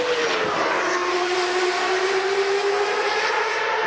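Racing car engine sound at the circuit over a steady background hiss: a single engine note slowly drops in pitch over about three seconds, then begins to rise again near the end.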